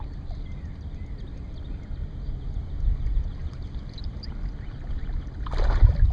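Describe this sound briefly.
Wind and water noise around a small fishing boat on open water: a steady low rumble.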